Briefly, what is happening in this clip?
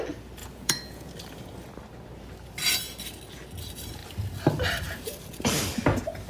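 Steel kitchen knife tapping and scraping on a bamboo cutting board as diced apple is pushed into a ceramic mug, giving scattered clicks, knocks and clinks.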